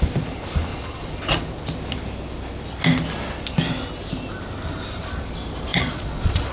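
Hoof nippers cutting the wall of a horse's hoof: a series of sharp snaps. The two loudest come about three seconds apart, with fainter clicks between them.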